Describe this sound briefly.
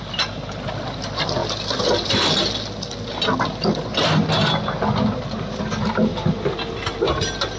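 A JCB tracked excavator digging into a rocky slope.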